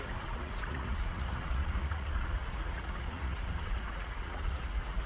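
Water lapping and trickling around hands holding a northern pike at the surface beside a kayak, over a steady low rumble.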